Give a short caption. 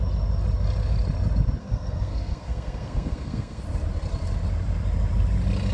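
A steady low rumble.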